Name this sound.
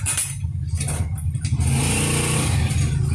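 engine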